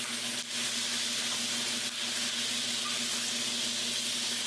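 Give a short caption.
Chicken pieces searing in hot bacon fat in a frying pan: a steady sizzle, dipping briefly now and then as the pieces are moved with tongs.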